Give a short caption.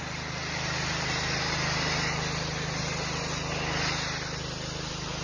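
Pressure washer motor running with a steady hum.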